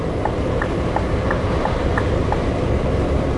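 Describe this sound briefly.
Cab noise of a 2009 Scania G380 truck at highway cruising speed: the five-cylinder diesel and the road make a steady drone.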